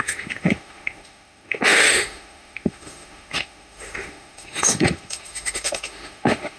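Metal parts of a small drill's gear housing being handled and fitted by hand: scattered light clicks and clinks of metal on metal, with a short scrape about two seconds in and sharper clicks near five and six and a half seconds.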